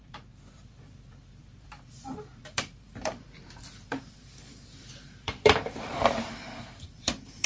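Thin metal and card shims being handled and laid onto a hot-foil press's steel base plate: scattered light clicks and clacks, the sharpest about five and a half seconds in, with a few brief sliding rustles.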